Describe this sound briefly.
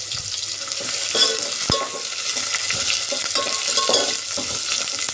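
Sliced onions sizzling in hot oil in a metal pot as they are stirred, the ladle scraping against the pot.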